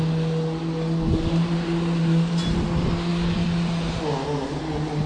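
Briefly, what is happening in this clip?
Knocks and clanks of boots and hands on the steel ladder rungs inside a tower crane's lattice mast during the descent.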